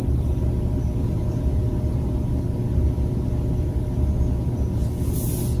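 Steady low hum with a few faint steady tones above it, the background hum of the room or recording equipment. Near the end comes a brief faint scratch of a pen on workbook paper as a dot is marked.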